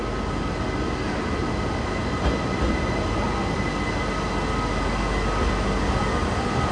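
Red RBS electric commuter train pulling into an underground station platform: a steady rolling rumble with a few steady high tones held over it.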